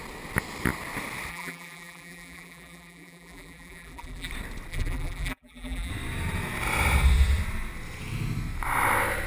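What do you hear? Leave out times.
Surf water rushing and splashing around a camera mounted on a surfboard.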